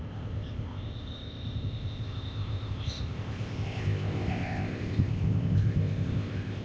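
Road traffic: the low rumble of a passing vehicle swells and fades in the middle, with a thin high whistle that ends in a quick chirp about two and a half seconds in.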